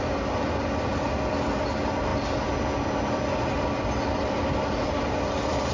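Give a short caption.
Okuma CNC turret lathe spindle running at a steady speed, a continuous hum with a steady tone, while sandpaper is held against the spinning suppressor cap to polish out machine lines.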